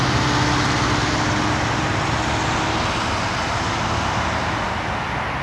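Steady engine roar with a low hum, slowly fading; the hum dies away about halfway through.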